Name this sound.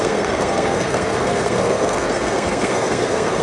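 cooking pot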